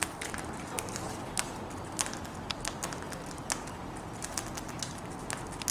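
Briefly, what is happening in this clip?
Cockatiels' beaks cracking millet seeds and tapping a plastic food bowl.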